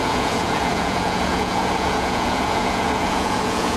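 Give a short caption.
Cab interior of a 2015 Chevrolet Silverado HD pickup accelerating hard up a grade: its Duramax turbodiesel engine runs under load over road and wind noise.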